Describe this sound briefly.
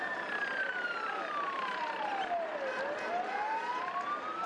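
Police vehicle siren on a slow wail.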